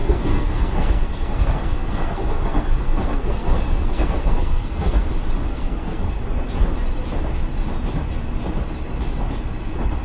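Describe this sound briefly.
Running sound inside a JR East KiHa 100 diesel railcar: the Komatsu DMF11HZ diesel engine droning under the floor together with wheel and rail noise, with light rail clicks.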